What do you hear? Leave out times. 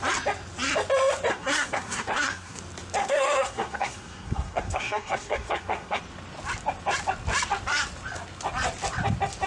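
Domestic chickens clucking.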